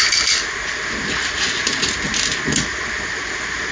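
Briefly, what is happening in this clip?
Plastic LEGO pieces clicking and clattering as they are handled and pressed together.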